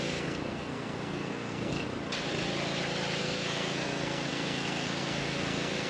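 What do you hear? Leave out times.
Pressure washer's small engine running steadily under a loud spray hiss from the wand.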